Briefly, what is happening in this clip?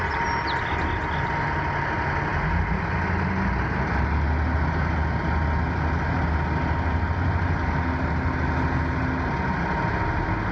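Heavy diesel engine running steadily at low revs, its low rumble wavering a little, with a constant high whine over it.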